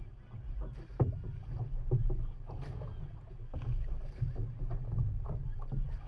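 Outrigger canoe under way: water rushing and slapping along the hull and paddles splashing in at irregular strokes, over a steady low rumble of water and wind on the microphone.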